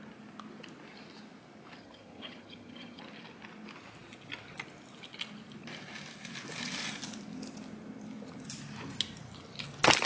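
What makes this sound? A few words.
plastic bag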